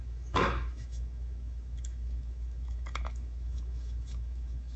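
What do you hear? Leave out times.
Small clicks of a screwdriver and a tiny screw being worked into a metal carburetor body during reassembly.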